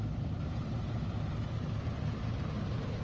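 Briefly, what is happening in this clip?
Heavy diesel farm machinery running steadily, a loud engine drone with a low hum.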